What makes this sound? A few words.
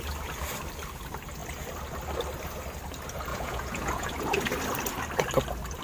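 water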